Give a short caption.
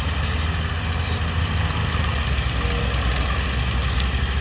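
Diesel engine of a Massey Ferguson 240 tractor running steadily as it pulls a loaded trolley, a continuous low rumble.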